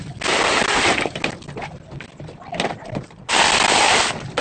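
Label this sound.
chainsaw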